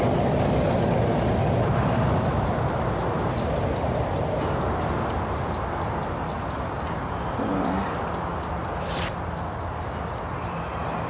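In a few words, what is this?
animal chirp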